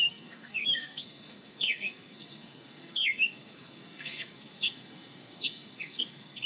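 Outdoor nature ambience: several small birds chirping in short quick sweeping calls, scattered through the whole stretch, over a continuous high-pitched insect drone and faint low background noise.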